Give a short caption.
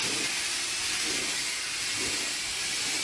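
Quik-Shot cured-in-place pipe-lining inversion rig hissing steadily under pressure.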